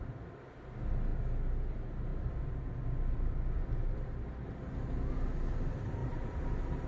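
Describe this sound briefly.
Hong Kong MTR M-Train metro car running, heard from inside the carriage: a steady rumble of wheels and running gear.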